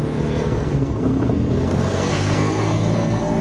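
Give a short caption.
Motorcycle engine running under way.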